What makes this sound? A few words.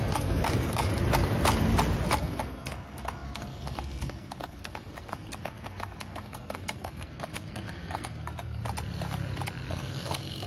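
horse hooves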